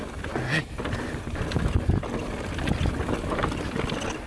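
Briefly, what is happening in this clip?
Wind buffeting the microphone over a downhill mountain bike descending at speed: tyres on dirt and the bike rattling over rough ground, with many scattered knocks.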